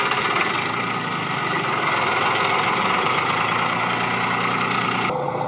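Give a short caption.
Rapid rattling engine-like chugging for the toy tractors.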